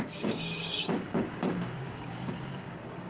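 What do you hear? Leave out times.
Hammer blows on the tack-welded seam of stainless steel sheets.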